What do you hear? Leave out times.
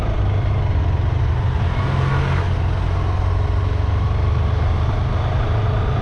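Motorcycle engine running steadily while riding.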